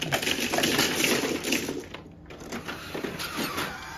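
Plastic mahjong tiles clattering as they are swept into the centre opening of an automatic mahjong table. There is a sharp clack at the start and a dense rattle for about two seconds, then quieter clicking while the table raises the new walls.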